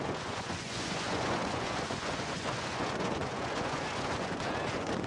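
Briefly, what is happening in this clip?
Steady, loud wind noise buffeting the microphone as the rider speeds face-first down a zip line.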